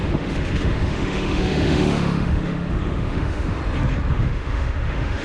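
Wind rushing over an action camera's microphone during a mountain bike ride, with a motor vehicle's engine humming past about two seconds in.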